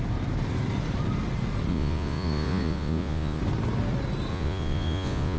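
Steady street traffic noise: a continuous low rumble of vehicles running on the road, with no single loud event standing out.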